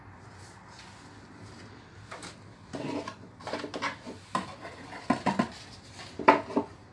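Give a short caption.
Hands handling a cardboard box and paper packaging: short rustles, taps and clicks in a few bursts.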